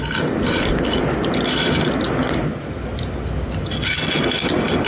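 Crisp fried raw jackfruit wafers rustling and clicking against each other and the plate as fingers stir and pick through them. The small dry crackles get denser and louder about four seconds in.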